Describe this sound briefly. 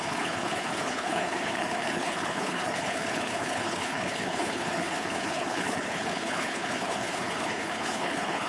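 The tub grinder's 650-plus-horsepower Cummins diesel engine running steadily.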